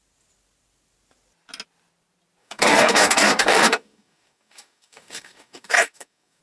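Steel bench vise being cranked shut on a small brass piece: a loud rattling burst of a little over a second as the screw spins, then a few light metallic clicks.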